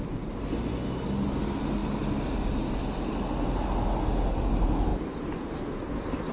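A motor vehicle passing on a road, its noise building to the loudest point about four and a half seconds in and then falling away, over a steady low rumble. A sharp click near the end.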